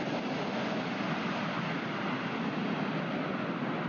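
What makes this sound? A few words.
jet airliner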